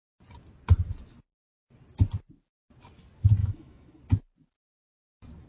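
Computer keyboard keys tapped a few times, spaced about a second apart, while typing numbers into a field, with sharp clicks that also carry a low thud.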